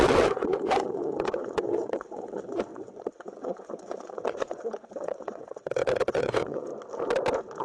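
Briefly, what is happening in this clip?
Underwater sound of a diver's camera moving through water.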